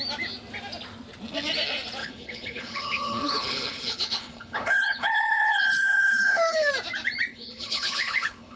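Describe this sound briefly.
Farmyard animals calling: goats bleating and chickens clucking.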